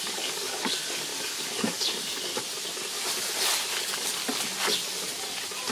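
Scattered rustling and crackling of dry leaf litter, irregular little clicks over a faint steady outdoor hiss, with a couple of brief high chirps.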